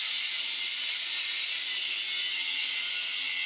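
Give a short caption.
Grinder with a cutting disc cutting through metal under a car, a steady high whine that wavers in pitch as the disc bites.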